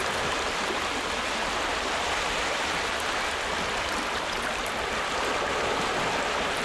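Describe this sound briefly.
Steady rain, a continuous even hiss with faint scattered drop ticks.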